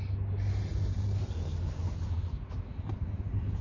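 A steady low outdoor rumble, with a soft breathy hiss during the first couple of seconds.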